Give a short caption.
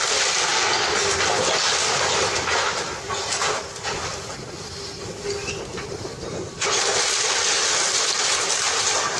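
Hitachi excavator demolishing a timber building: the machine's engine and hydraulics make a steady hum under a continuous crackle and clatter of wood splintering and debris falling.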